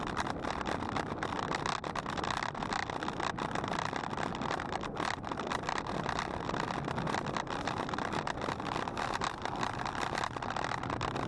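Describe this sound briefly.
Steady rushing noise of riding a bicycle: wind on the microphone and the tyres running over the path, with small knocks and rattles throughout.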